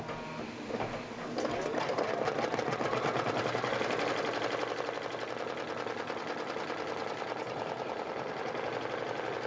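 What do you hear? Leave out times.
Brother Luminaire XP2 computerized embroidery machine stitching: the needle clatters in a rapid, even rattle as it sews a tack-down line securing the fabric to the stabilizer.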